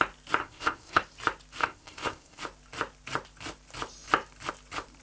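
Chef's knife slicing spring onion greens thinly on a wooden cutting board: an even run of chopping knocks, about three to four a second.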